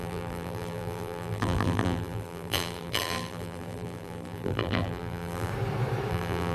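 A wooden spatula stirring and scraping sautéed bottle gourd and chicken in a pan, with a few sharp knocks and clinks of cookware about one and a half, two and a half and four and a half seconds in. Under it runs a steady low hum.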